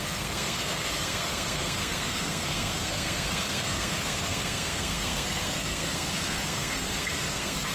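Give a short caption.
Hailstones and heavy rain falling together onto a paved street and parked vehicles, a dense, steady hiss.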